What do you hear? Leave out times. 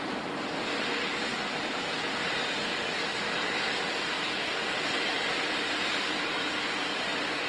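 GM-class streamliner diesel locomotives GM10 and GM27 passing under power with their train: steady diesel engine note mixed with wheel and rail noise.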